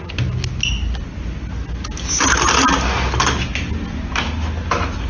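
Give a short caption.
Light clicks and small metallic clinks of small parts and tools being handled.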